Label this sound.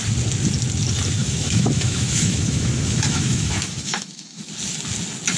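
grilling food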